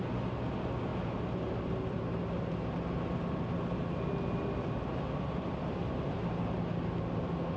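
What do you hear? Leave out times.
A car driving at motorway speed, heard from inside the cabin: a steady engine note over continuous tyre and wind noise.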